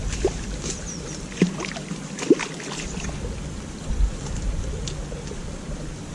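Shallow stream water splashing and slapping at the bank as a hooked chub thrashes at the surface close in, with scattered sharp splashes and a steady trickle. Wind buffets the microphone at the start, and a few faint bird chirps come through.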